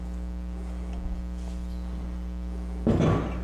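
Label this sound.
exhaust pipes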